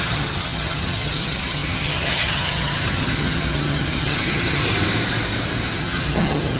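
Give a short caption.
Electric RC cars running laps, their motors whining up and down in pitch over a steady rush of tyre noise. A steady low hum sits underneath.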